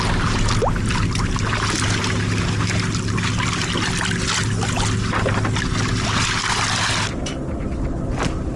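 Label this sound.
boat engine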